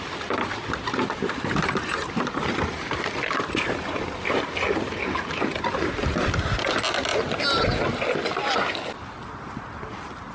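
Goat kids eating biscuits held out to them over a wooden fence: close, irregular crunching, knocking and rustling. A little after nine seconds in it gives way to a quieter, steady background.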